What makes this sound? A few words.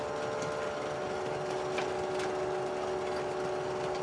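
water pump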